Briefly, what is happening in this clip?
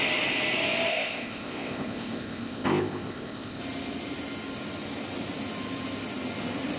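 Sheet metal uncoiler and straightening machine running, a steady machine noise as the steel strip feeds through the rollers.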